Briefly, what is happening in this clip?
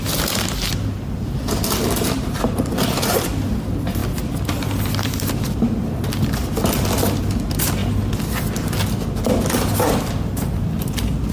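Translucent paper sleeves rustling and crinkling in short, irregular bursts as they are handled, unfolded and slid around.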